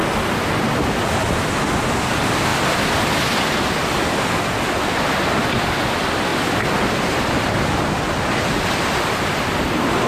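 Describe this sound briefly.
Whitewater of a big Colorado River rapid rushing and churning around a raft, a steady loud roar, with wind buffeting the microphone.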